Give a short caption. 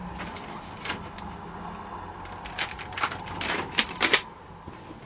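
Stamp album pages being turned by hand, the stiff leaves and their transparent interleaving sheets crackling and rustling in three spells.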